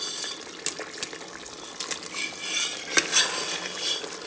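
Wooden spatula stirring thick pork curry in a pot: wet, sticky sloshing and scraping, with a few sharp knocks of the spatula against the pot.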